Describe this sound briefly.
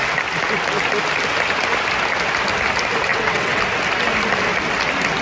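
Concert audience applauding, a dense steady clapping that carries on throughout.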